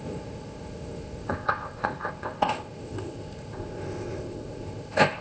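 Quick run of about seven small clicks and clinks as the metal and plastic parts of a floating-head plasma torch mount are handled and taken off the CNC Z-axis, then one sharper knock near the end, over a low steady hum.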